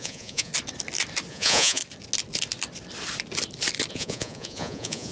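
Self-adhesive flashing tape being pulled off its backing and pressed by hand onto house wrap: a string of small crackles and rustles, with one short, louder rip about one and a half seconds in.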